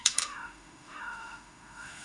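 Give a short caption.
Repeated short animal calls that rise and fall in pitch, with a few sharp clicks.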